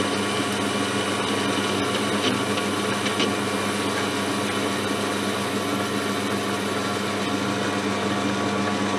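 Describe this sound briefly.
Small hobby metal lathe running steadily while turning a stainless steel bar, a steady motor and gear whine with several fixed tones.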